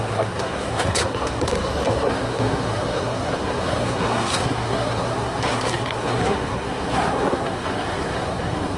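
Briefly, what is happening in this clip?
Sharp crackles and pops scattered over a steady low hum as an overcharged LiPo battery pack fails and vents smoke inside a PVC containment tube.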